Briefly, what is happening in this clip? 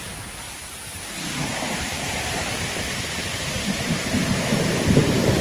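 Fast-moving muddy floodwater rushing in a torrent: a loud, heavy, low rush of churning water.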